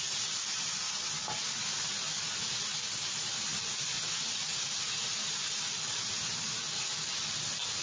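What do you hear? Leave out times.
Bottle gourd strips frying in a nonstick pan: a steady sizzle, with a few sharp clicks as the vegetables are stirred.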